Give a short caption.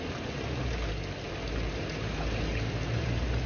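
Steady rain falling on a tiled roof, with water pouring and trickling off the roof edge. A low rumble rises and falls underneath.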